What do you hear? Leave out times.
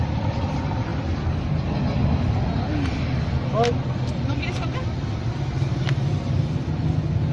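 Street traffic.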